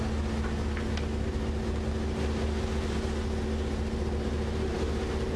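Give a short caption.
A large engine running steadily at constant speed, a low drone with a steady hum of several pitches that does not change.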